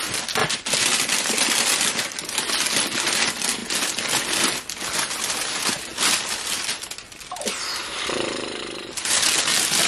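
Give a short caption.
Packing paper rustling and crinkling as a pair of sneakers is unwrapped and lifted from its box.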